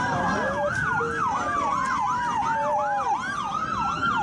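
A siren in a fast yelp, its pitch sweeping up and down about three times a second, over a second siren tone that falls slowly.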